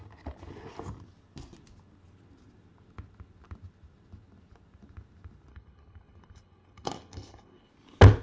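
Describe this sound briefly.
Hands handling small cardboard boxes and packaging: scattered rustling, taps and clicks, with one sharp knock late on.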